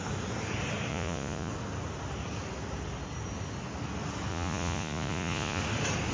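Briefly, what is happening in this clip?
Busy road traffic.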